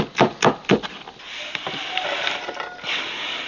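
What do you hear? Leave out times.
Hands working fresh hot peppers on a wooden table, with irregular snaps, cracks and tearing sounds.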